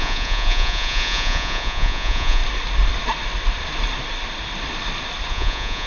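Steady rushing of moving water, with wind rumbling unevenly on the microphone.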